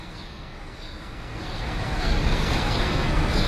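Outdoor nature ambience: a low, steady rush that swells about one and a half seconds in, with small birds chirping over it.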